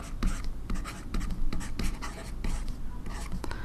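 A stylus writing by hand on a tablet: irregular short scratches and taps as small characters are drawn stroke by stroke.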